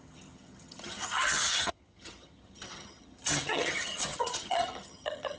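A cat's short, sharp hiss about a second in, cut off abruptly. Short vocal sounds and quick snickering laughter follow.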